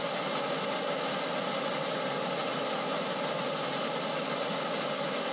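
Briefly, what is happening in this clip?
Air hissing steadily out of a tire through a brass screw-on tire deflator fitted to the valve stem, airing the tire down from about 25 psi toward 20 psi.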